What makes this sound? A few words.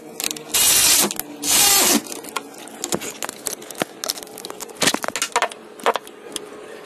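power drill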